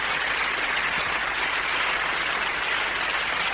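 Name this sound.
applause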